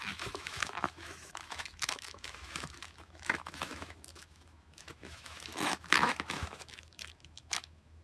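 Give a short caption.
Bubble wrap and plastic packaging crinkling and rustling in irregular bursts with many small crackles, as a bubble-wrapped package is pulled out of a cardboard box and handled.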